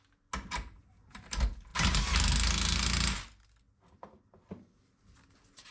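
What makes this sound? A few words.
impact wrench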